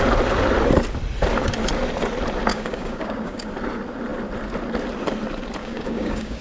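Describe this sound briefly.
Wind buffeting the microphone over the rumble and rattle of a Norco Sight full-suspension mountain bike's tyres and frame on a fast, rough dirt singletrack descent, with scattered clicks and a few brief lulls.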